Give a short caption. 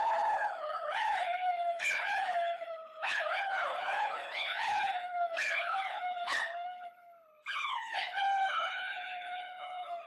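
Three basenjis howling together.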